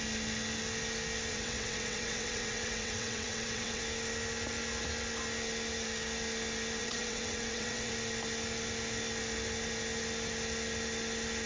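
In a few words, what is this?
electric hum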